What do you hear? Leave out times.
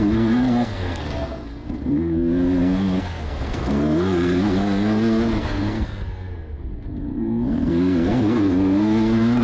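Off-road dirt bike engine revving hard through a wooded race trail. Its pitch climbs and drops over and over as the throttle is opened and shut, with a few brief lulls.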